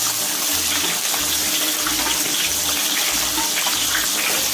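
Whole gourami frying in hot oil in a wok: a steady sizzle with scattered crackles as oil is ladled over the fish.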